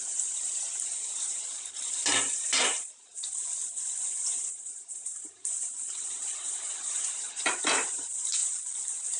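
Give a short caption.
Potato sticks deep-frying in hot oil in a metal kadai.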